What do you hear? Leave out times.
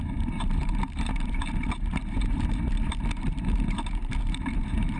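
Loud wind buffeting on an action camera's microphone, mixed with tyre rumble and chatter from a mountain bike on a loose dirt downhill trail.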